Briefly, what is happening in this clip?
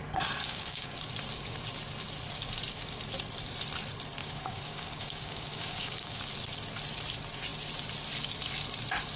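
Butter and onion paste frying in a non-stick frying pan: a steady sizzle while a spatula stirs. There are a few sharp taps.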